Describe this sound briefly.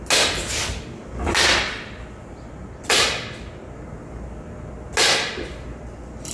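Repeated swishing strokes on paper as hanji is smoothed down by hand onto a wooden panel.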